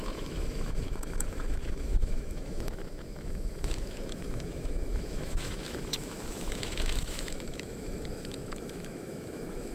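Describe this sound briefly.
Gusty wind buffeting the microphone, a low rumbling noise that swells and fades.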